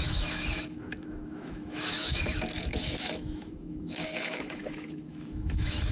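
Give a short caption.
Spinning reel being cranked in about five short spurts as a hooked fish is reeled in, its gears running with each turn of the handle, over a steady low hum.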